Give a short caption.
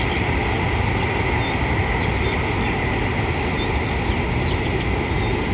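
Bush savanna ambience: a steady low rumble and hiss under a constant high thin hum, with scattered short bird chirps throughout.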